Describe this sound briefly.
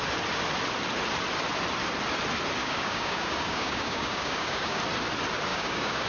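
Creek water rushing over boulders in a whitewater cascade, a steady, loud rush that does not change.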